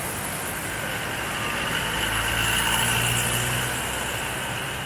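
Street traffic: a motor vehicle's engine passes close by, its low hum swelling to a peak in the middle and fading again.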